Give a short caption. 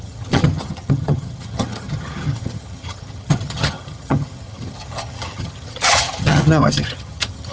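Cases and boxes being lifted and set down on the wooden bed of an old truck.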